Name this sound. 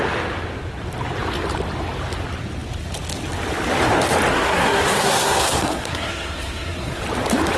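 waves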